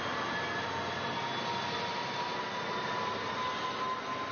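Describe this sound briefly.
Amtrak passenger train moving past a station platform: a diesel locomotive and its passenger cars give a steady rumble.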